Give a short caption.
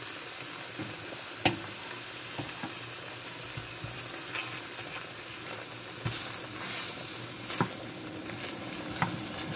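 Skin-on chicken pieces sizzling steadily in their own rendered fat in a stainless steel frying pan, with scattered sharp ticks and pops.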